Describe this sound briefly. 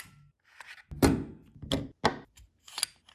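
EMG SAI Glock 17 gas blowback airsoft pistol being field-stripped by hand: a string of separate clicks and clacks from the slide and parts.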